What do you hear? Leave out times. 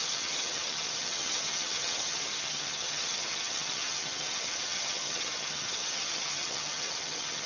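Steady white-noise hiss, even and unbroken, strongest in the upper range.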